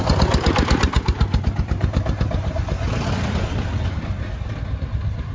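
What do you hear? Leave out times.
Công nông three-wheeled farm truck's 24-horsepower single-cylinder diesel engine chugging with a rapid, even beat as it hauls a load of sand.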